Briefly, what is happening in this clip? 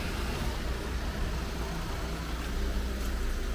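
Street noise dominated by a steady low engine rumble from a motor vehicle close by.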